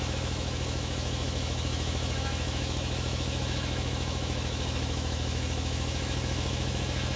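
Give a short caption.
Engine-driven circular sawmill running steadily.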